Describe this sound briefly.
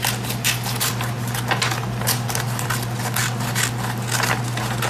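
Small scissors cutting paper: many quick, uneven snips one after another, over a steady low hum.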